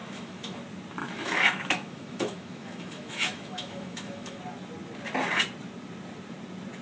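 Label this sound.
turtle claws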